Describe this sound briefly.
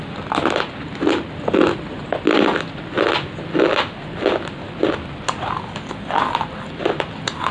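Pieces of baked clay ('clay chips') being bitten and chewed.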